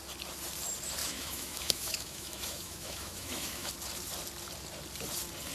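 Three-week-old piglets rooting and nibbling in grass close by: steady rustling and crackling with small snuffling clicks, and one sharp click about one and a half seconds in.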